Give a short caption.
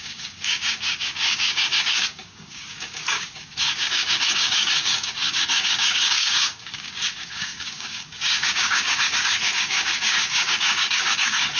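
Sandpaper rubbed by hand back and forth over a carved wooden walking stick, in several spells of fast, even scratchy strokes with short pauses between them.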